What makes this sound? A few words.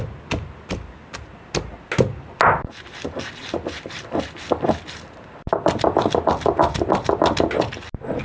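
knife chopping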